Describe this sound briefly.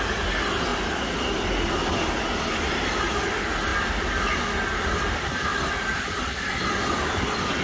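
A train on an electrified main line approaching and passing close by.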